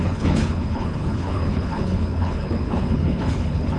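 A tram running along its rails, heard from inside the car: a steady low rumble of motors and wheels, broken by a few sharp clacks as the wheels pass over rail joints.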